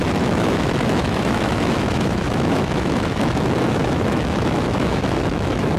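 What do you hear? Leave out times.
Freefall airstream: a loud, steady rush of wind buffeting the microphone.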